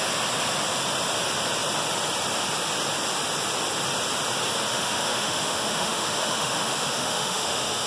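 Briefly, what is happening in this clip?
Wide forest waterfall pouring over a rock ledge and churning over the rocks below, a steady, even rush of water.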